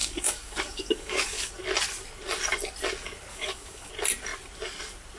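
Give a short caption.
A person chewing a mouthful of raw dandelion-leaf and young-cabbage salad: faint, irregular crunching.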